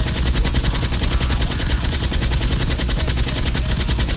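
Rapid automatic gunfire in one sustained burst, the shots coming in a fast, even rhythm.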